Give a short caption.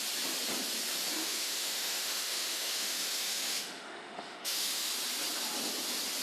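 Hose-fed paint spray gun hissing steadily as protective coating is sprayed.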